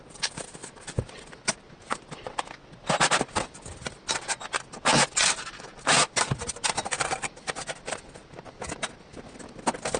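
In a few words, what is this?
sheet metal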